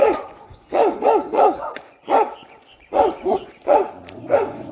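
A medium-sized, short-haired tan dog barking repeatedly at people walking past, in quick runs of two or three barks.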